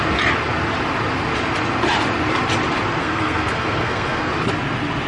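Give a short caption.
Household objects being picked up and set down on a wooden dresser top.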